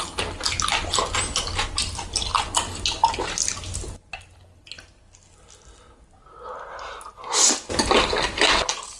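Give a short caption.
Close-miked eating of black bean instant noodles.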